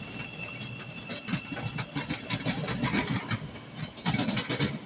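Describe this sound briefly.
CTA 'L' rapid-transit train running past over the yard tracks.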